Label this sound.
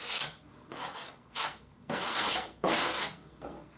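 filler spreader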